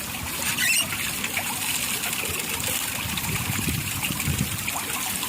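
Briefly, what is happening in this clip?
Water trickling and pouring off a bamboo-framed square lift net as it is hauled up out of the water, draining through the mesh.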